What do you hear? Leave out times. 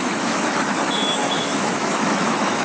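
A long column of tractors driving past, their engines and traffic making a steady, dense noise.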